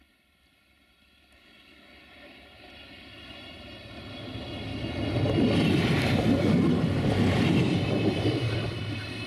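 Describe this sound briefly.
Siemens Desiro diesel multiple unit approaching and passing close at speed. Its engine drone of several steady tones.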